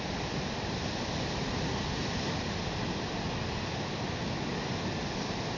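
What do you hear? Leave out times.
Ocean surf breaking on a sandy beach, a steady rush of white water, with wind on the microphone.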